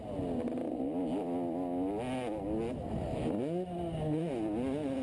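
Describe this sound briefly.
Motocross dirt bike engine heard from the bike itself, revving hard and dropping back over and over as the rider accelerates and backs off around the track.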